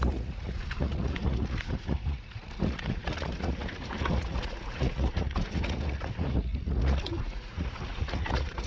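Mountain bike ridden fast down a dirt singletrack: wind buffets the rider-mounted camera's microphone with a heavy rumble, over many quick knocks and rattles as the bike goes over bumps.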